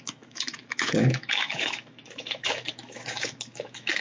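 Irregular light crinkles and clicks of a clear ziploc-type plastic package being handled.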